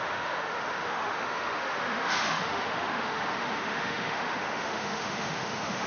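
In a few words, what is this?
steam train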